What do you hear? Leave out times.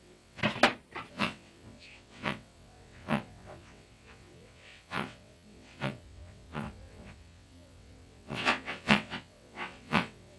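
Plastic swing-top lid of a small waste bin flapping on its pivot, giving irregular runs of sharp clicks and knocks, several in quick succession at times.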